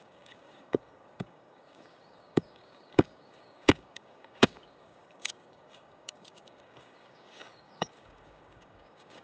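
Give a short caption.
A small hatchet chopping a wooden stick held on a tree-stump chopping block: a series of sharp, irregularly spaced wooden chops, about a dozen in all, with the first the loudest.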